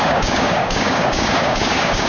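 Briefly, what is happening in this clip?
AKS-74U short-barrelled 5.45×39 mm Kalashnikov carbine firing full auto.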